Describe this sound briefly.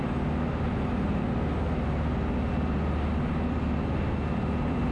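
A small shuttle boat's engines running steadily under way, a constant low drone, with the rush of the churning wake and wind over the open stern deck.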